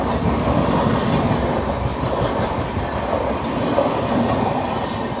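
Express train running on the rails, heard from an open coach door: a steady rumble of wheels and running gear with irregular clatter over rail joints.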